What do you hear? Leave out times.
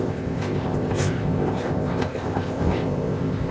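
Double-stack intermodal container cars rolling past close by: a steady rumble of steel wheels on rail with clicks and clatter from the wheels and couplings.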